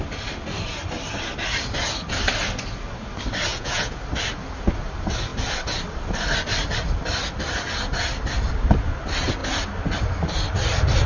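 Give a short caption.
A thick marker rubbing over cardboard as a tag is written: short strokes in quick, irregular runs.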